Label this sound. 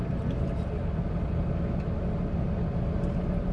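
vehicle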